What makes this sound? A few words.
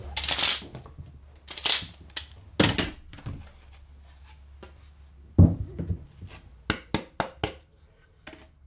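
power tool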